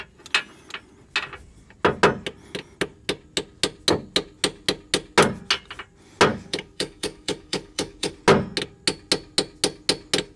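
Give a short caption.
Repeated hammer blows on a tool set under the old right-hand axle seal of the GM automatic transaxle, deforming and collapsing the seal so it can be extracted.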